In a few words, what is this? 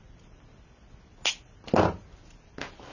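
object handling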